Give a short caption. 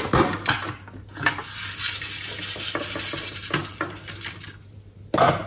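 Hands handling plastic slime containers and a glitter bottle: scattered plastic clicks and taps and crinkly rustling.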